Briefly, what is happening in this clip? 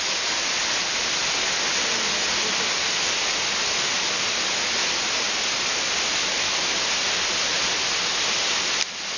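Waterfall's steady rushing hiss, brightest in the high range.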